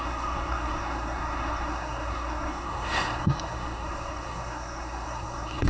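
Footsteps on a woodland trail start about five and a half seconds in, over a steady high insect drone and a low rumble of traffic from a nearby road. A single knock comes a little past the middle.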